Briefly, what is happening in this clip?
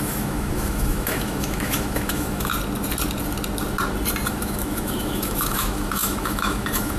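Scattered light clicks and small metallic clinks from handling a car power inverter, its circuit board being slid out of the aluminium case.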